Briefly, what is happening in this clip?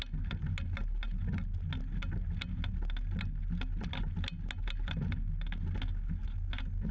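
Steady rumble and rattling picked up by a camera mounted on a rowing double scull under way, with constant small clicks through it.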